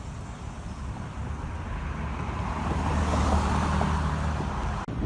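Road traffic: a vehicle passes on the street, its engine and tyre noise swelling to a peak about three seconds in over a steady low hum. The sound breaks off briefly near the end.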